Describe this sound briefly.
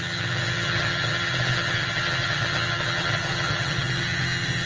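775 DC spindle motor of a CNC 2417 desktop router running at about 6000 rpm while a carbide ballnose end mill engraves anodized aluminium, a steady low hum.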